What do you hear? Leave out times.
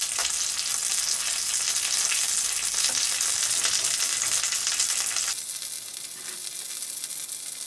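Pollock roe (myeongran) frying in hot oil in a rectangular nonstick egg-roll pan. A few faint ticks come first.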